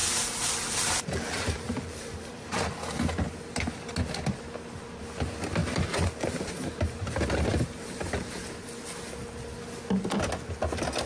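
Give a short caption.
Camp-kitchen and gear handling: scattered clicks, knocks and clatter of plastic bins, lids and gear being moved, over a faint steady hum.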